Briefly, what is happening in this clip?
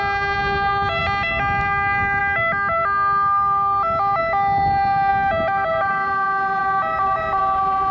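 Ambulance siren sounding continuously as the ambulance drives in.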